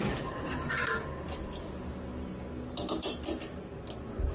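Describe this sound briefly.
Sharp metallic clicks and clinks of a steel chuck key being fitted and turned in a three-jaw lathe chuck, loosening the jaws to release a bolt.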